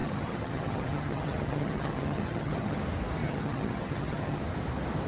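Steady, unbroken rushing of a mountain river.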